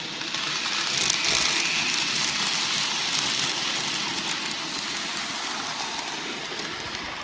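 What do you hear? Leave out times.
N gauge model train running past close by, its wheels rattling and clicking on the track.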